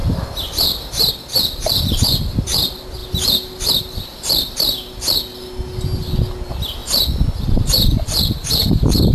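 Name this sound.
bird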